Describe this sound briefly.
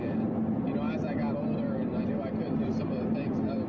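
A man talking inside a moving car's cabin, over a steady engine and road drone.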